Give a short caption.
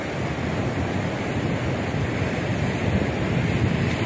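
Shallow surf washing in over a rocky, sandy shoreline, a steady rushing wash.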